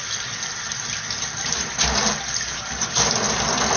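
Kitchen tap running into a stainless-steel sink as leafy greens are rinsed under the stream, the splashing growing louder about two seconds in and again a little after three seconds.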